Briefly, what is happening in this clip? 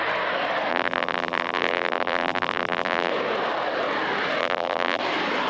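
Harrier jump jet's Rolls-Royce Pegasus turbofan running at high power as the aircraft hangs in a slow, nose-up hover.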